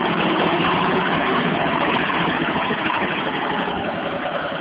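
Władimirec T-25 tractor's air-cooled two-cylinder diesel running with a steady clatter as the tractor drives through deep mud. It is loudest about one to two seconds in, then fades gradually as the tractor pulls away.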